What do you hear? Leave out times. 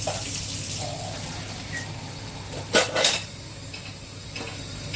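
Water running steadily from a kitchen tap, filling a container.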